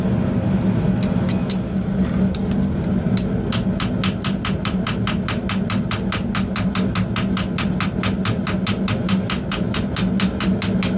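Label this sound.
hammer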